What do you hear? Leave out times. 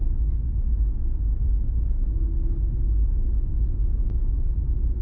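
Mercury Mountaineer SUV driving, heard from inside the cabin: a steady low rumble of engine and road, with an engine hum that comes and goes several times, rising a little in pitch as it comes in.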